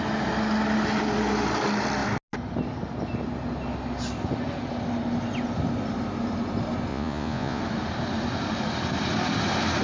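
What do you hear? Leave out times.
Heavy diesel trucks driving past at close range, engine drone over tyre and road noise. In the first stretch one truck's engine note climbs as it accelerates.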